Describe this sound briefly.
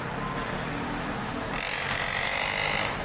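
Heavy city street traffic: a steady rumble of engines and tyres.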